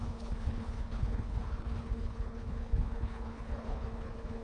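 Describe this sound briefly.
A strong honeybee colony in an open hive, buzzing as one steady hum with its overtone. Underneath are low wind rumble on the microphone and scattered knocks and scrapes of a metal hive tool against wooden frames.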